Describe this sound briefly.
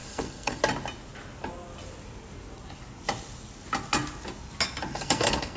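Bolognese ragù of ground beef and chopped tomato sizzling in a frying pan over a gas flame while being stirred with a spatula.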